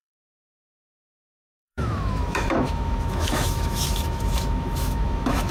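Dead silence for about two seconds, then quiet room tone with a faint steady whine and a few light knocks and taps from paper cutouts and scissors being handled on a wooden table.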